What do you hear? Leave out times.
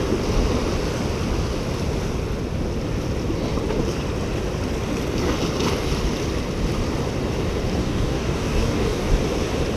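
Ocean surf washing and breaking against the rocks of a granite jetty, with wind buffeting the microphone.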